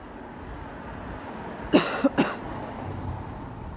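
Three quick coughs about two seconds in, over the steady hum of street traffic.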